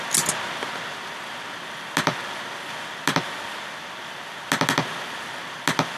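Computer mouse clicking: sharp single and quick double clicks, spaced out a second or more apart.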